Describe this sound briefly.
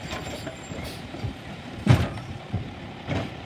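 Peterbilt garbage truck with a Labrie Automizer automated side-loader running at the curb, its diesel engine droning while the arm picks up and empties carts.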